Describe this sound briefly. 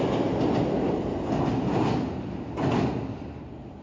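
A JR West 323 series eight-car electric train pulls out and accelerates.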